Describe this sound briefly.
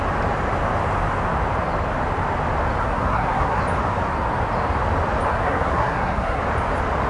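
Diesel locomotive of a slow-moving freight train approaching.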